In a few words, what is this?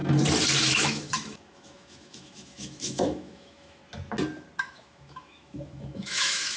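water tap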